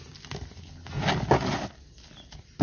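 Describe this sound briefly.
Granular fertilizer and coarse planting medium being added by hand to a small plastic plant pot: light rustling and irregular clicks.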